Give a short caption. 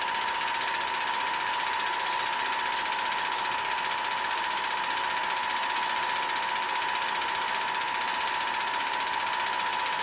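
Home-movie film projector running: a steady mechanical whirr and clatter with a constant whine that holds unchanged throughout.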